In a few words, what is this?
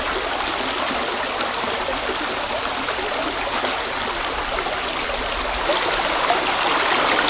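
stream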